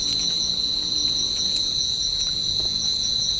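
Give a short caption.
Steady chorus of crickets and other insects chirping, several high-pitched trills layered together without a break.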